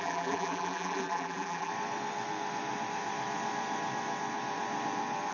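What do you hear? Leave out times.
Laser cutting machine running while its head cuts lines into a flat die board: a loud, steady mechanical hum with several constant tones.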